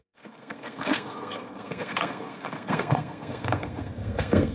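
Packaging being handled and opened by hand: irregular rustling and crackling with scattered clicks and ticks, and one sharper click near the end.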